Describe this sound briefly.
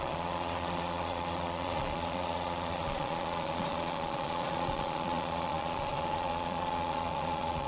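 Machinery running steadily: a constant drone with a steady high hum over it.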